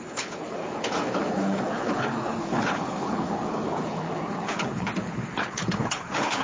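Lawn tractor's hood panel being lifted and swung open, with a series of clanks and knocks and a scraping rustle about a second in.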